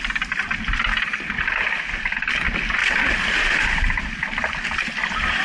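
Sea water splashing and sloshing against an outrigger canoe's hull and bamboo outrigger float, with a louder splash about two and a half seconds in.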